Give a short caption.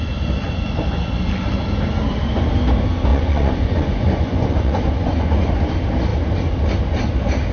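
Chicago 'L' Red Line rapid-transit train running.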